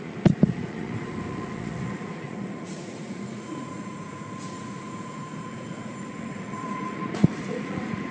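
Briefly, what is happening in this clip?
Automatic tunnel car wash running.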